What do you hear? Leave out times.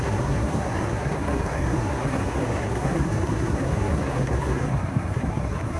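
Motorized bicycle chopper's small engine running under way through its fiber-packed muffler, mixed with heavy wind rush on the microphone. A steady engine note drops out and comes back a few times.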